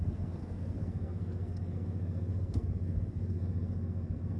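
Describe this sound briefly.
Fishing boat's engine running steadily: a low, even drone, with a few light clicks over it.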